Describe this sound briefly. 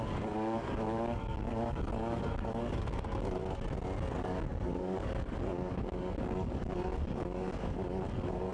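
KTM supermoto motorcycle engine revving up and down with rising and falling pitch as the bike pulls away and lifts its front wheel.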